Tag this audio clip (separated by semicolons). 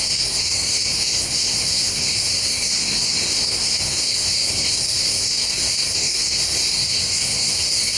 summer; urban; cricket; Heavy; rural; chirping; nature